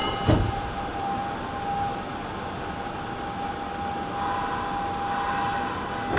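Nagoya Municipal Subway 5050 series train heard from on board: a steady hum at several pitches over a rushing rumble, with a short thump about half a second in and a louder thump near the end.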